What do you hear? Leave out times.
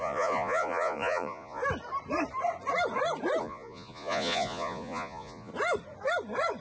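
Several dogs barking and yapping in a continuous stream of short, overlapping calls.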